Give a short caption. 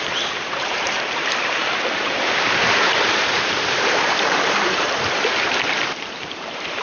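Small waves washing onto a sandy beach, with wind buffeting the microphone in a low rumble during some stretches.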